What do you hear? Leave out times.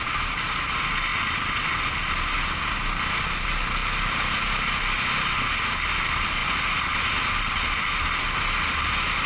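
KTM 530 EXC single-cylinder four-stroke dirt bike engine running at a steady cruise on a gravel road, largely buried under a constant rush of wind on the helmet-mounted camera.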